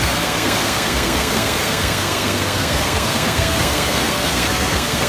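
Small waterfall cascading down a rock channel: a steady, even rush of water.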